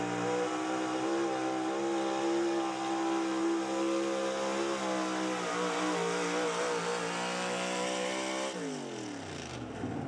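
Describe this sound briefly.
Chevy pulling truck's big-block V8 at full throttle, hauling a pulling sled down the track.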